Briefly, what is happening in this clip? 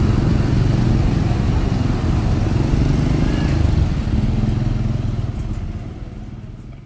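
Mercedes-Benz coach's diesel engine running with a low, steady rumble as the bus pulls away and drives off, with motorcycles passing.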